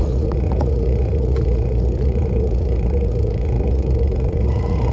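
Wind rushing over the microphone of an action camera on a moving bicycle, a loud steady low rumble, with road and tyre noise underneath and a few light clicks.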